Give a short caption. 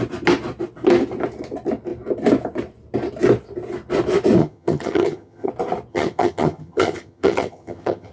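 A pocket knife sawing around a 2-liter plastic soda bottle to cut off its bottom. The thin plastic crackles and crinkles with many irregular sharp clicks as the bottle is turned and flexed.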